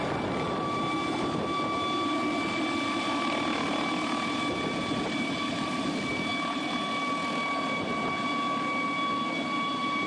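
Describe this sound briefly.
Police helicopter's turbine engine and rotor running loud at full power, lifting off the ground and climbing away overhead.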